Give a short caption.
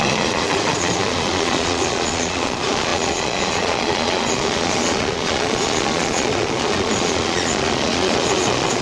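A 489-series electric train passing.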